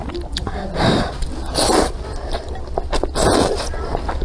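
A person slurping wide flat noodles out of a spicy broth and chewing, with two loud slurps about two and three and a half seconds in and small wet mouth clicks between them.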